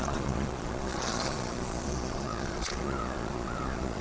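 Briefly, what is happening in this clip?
Kayak paddled slowly.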